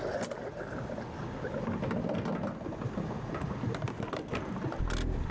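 Diesel fuel flowing from a pump nozzle into a pickup's tank, a steady rushing hiss. Near the end the nozzle is hung back on the pump: two sharp knocks over a low thump.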